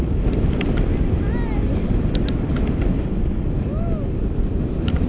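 Airflow rushing over the camera microphone during a tandem paraglider flight: a loud, steady, low rush. A few faint clicks and two short arching tones come through it, about one and a half and four seconds in.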